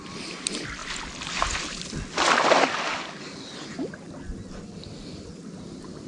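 Water splashing and sloshing, with one louder splash about two and a half seconds in.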